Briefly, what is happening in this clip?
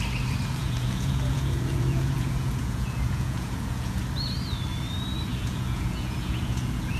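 Woodland birds calling over a low steady hum.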